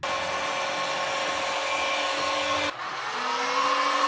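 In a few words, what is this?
heat gun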